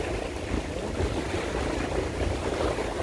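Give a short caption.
Steady outdoor ambience at the water's edge: an even rushing noise with a low rumble beneath it and no distinct events.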